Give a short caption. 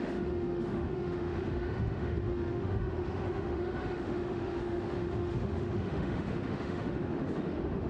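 Loaded double-stack intermodal well cars of a freight train rolling past at close range: steady wheel-on-rail noise with clacking wheels and a steady drone.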